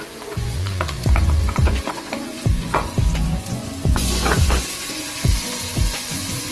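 Sliced onion frying in hot olive oil in a pot, with sharp clicks of a spoon against the pot. About three and a half seconds in, the sizzling suddenly grows louder as ginger-garlic paste goes into the hot oil.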